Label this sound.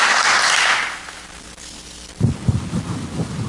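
applause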